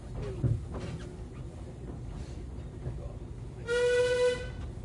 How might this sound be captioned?
Soundscapes > Other
Talyllyn Railway
Recording from the inside of a train carriage on the Talyllyn heritage railway. You can hear the clanking of the train and a whistle at the end.
clatter, locomotive, rail, whistle